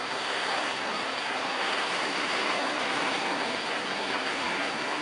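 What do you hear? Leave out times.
Heavy thunderstorm downpour on a bus, heard from inside the cabin: a steady, even rushing of rain.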